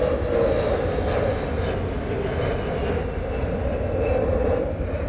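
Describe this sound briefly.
Sukhoi Su-30MKI twin-engine fighter jet flying low overhead on approach with its landing gear down. The engines make a loud, steady rumble, with a whining tone that slowly falls in pitch as the jet passes.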